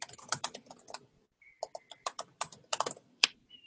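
Typing on a computer keyboard: quick runs of key clicks, with a short pause about one and a half seconds in.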